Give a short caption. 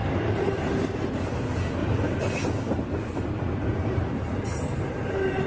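Double-stack container freight train rolling past at close range: a steady, loud rumble of steel wheels on rail with rhythmic clicking and recurring squeals from the wheels.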